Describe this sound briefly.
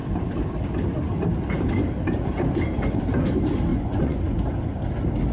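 Two small steam saddle-tank locomotives hauling wagons slowly past: a steady low rumble of engines and wheels, with irregular clanks and knocks from the running gear and wagons.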